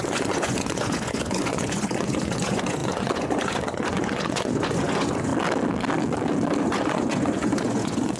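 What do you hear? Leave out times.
Motorcycles riding at highway speed: engine running under heavy wind buffeting on the microphone.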